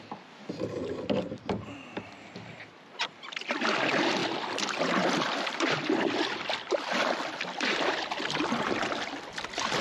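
Double-bladed kayak paddle dipping and splashing through lake water in a quick series of strokes, starting about three seconds in, after a few knocks from gear being handled. Rain patters on the water throughout.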